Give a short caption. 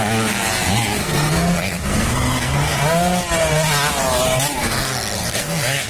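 Dirt bike engines revving, the pitch rising and falling over and over as the throttle opens and closes.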